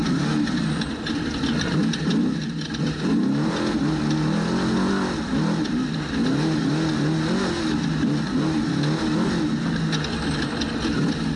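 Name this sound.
truck engine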